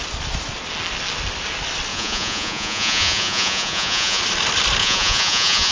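Electric motor and propeller of a Parkzone T-28 Trojan model plane buzzing as it taxis on its floats across snow, getting louder about two and a half seconds in.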